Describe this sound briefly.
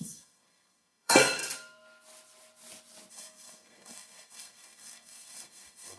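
Hands rolling and patting bread dough into strands on a wooden countertop: soft scattered thumps and rubbing.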